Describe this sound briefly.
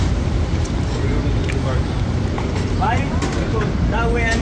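Street traffic rumbling steadily.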